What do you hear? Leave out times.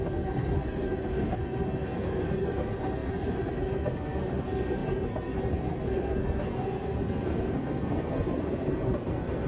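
Long freight train of covered hoppers and tank cars rolling past, a steady loud rumble of the cars and their steel wheels on the rails.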